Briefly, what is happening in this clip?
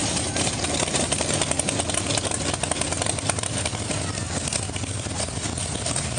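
Classic and custom cars' engines running at low speed as the cars roll slowly past in cruise traffic, a steady low engine sound.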